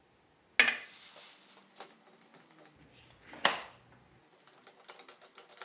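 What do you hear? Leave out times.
Metal vise parts clanking and clinking as they are handled on a workbench.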